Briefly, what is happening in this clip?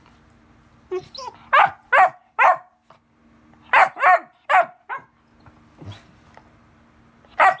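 74-day-old Weimaraner puppy barking loudly.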